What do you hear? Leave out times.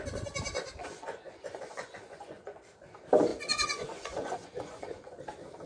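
Nigerian dwarf goat kids bleating.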